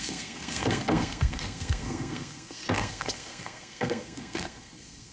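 A handful of faint, short knocks and thuds, spaced irregularly over a few seconds, over a quiet background.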